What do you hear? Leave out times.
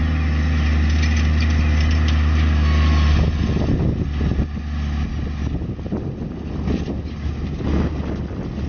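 Case IH 140 tractor's diesel engine running steadily under load while pulling a John Deere 980 field cultivator through the soil.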